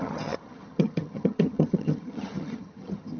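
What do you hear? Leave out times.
A Phillips screwdriver clicking and scraping on the small screws of a thermostat cover plate as they are backed out of an electric smoker's sheet-metal panel.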